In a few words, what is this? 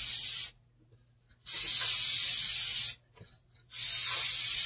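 spray paint can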